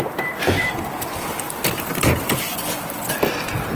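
2016 Toyota Tacoma front door being opened and worked: a handful of separate latch clicks and knocks, with a faint high beep broken up in the first second.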